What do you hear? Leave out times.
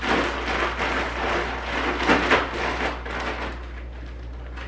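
Plastic zip-top bag crinkling and cashews rattling and shifting inside as the bag of nuts is kneaded and tossed to coat them in agave syrup.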